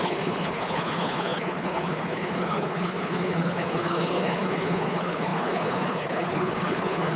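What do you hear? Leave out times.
Empty intermodal spine cars and trailer flatcars of a freight train rolling past, a steady rumble of wheels on rail. Faint high-pitched wheel squeals come and go as the cars take the curve.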